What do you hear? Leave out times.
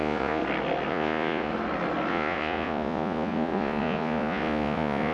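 Several Japanese auto race (oval-track) motorcycles running practice laps, their 600 cc four-stroke twin engines held at high revs. The engine notes overlap and run continuously, wavering in pitch as the bikes circle the track.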